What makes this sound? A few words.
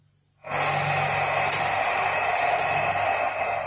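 breathing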